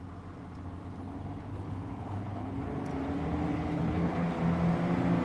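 City bus approaching, its engine growing steadily louder as it draws near.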